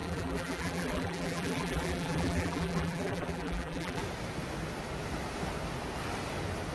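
Sea surf breaking and washing over rocks and a pebble shore: a steady rushing wash of waves.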